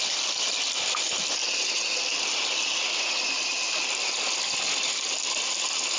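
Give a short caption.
Diesel fuel pouring from a plastic jerry can through its flexible spout into a Kubota MZ775 tractor's fuel filler, a steady gushing rush.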